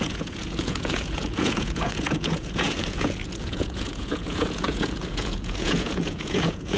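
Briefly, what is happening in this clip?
Plastic trash bags rustling and crinkling, with clatters of plastic items, as gloved hands dig through a curbside trash pile.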